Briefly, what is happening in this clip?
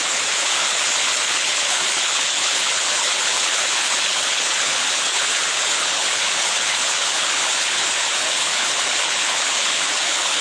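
Small waterfall cascading down a stepped rock face: a steady rushing of water.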